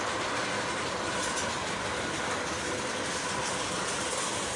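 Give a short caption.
Freight train's tank cars and covered hopper cars rolling past, their steel wheels clacking steadily on the rails.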